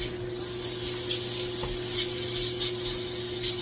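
Spatula stirring chicken pieces in a nonstick frying pan: several short, soft scrapes and faint sizzling over a steady low hum.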